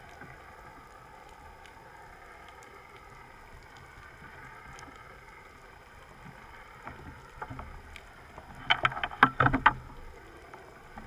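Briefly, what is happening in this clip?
Underwater recording of a boat motor's steady hum whose pitch wavers slowly up and down.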